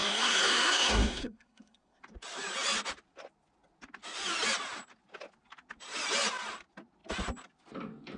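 Cordless drill-driver driving screws through a faceplate into a wooden log. A motor whine rises in pitch and stops about a second in, then comes three short bursts of the drill a couple of seconds apart and a brief fourth one. Light clicking follows near the end.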